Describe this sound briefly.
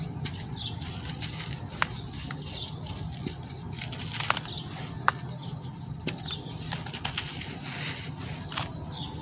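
Dry sand-cement lumps crushed and crumbled by hand: a steady gritty rustle of pouring grains with scattered sharp crackles as pieces snap apart.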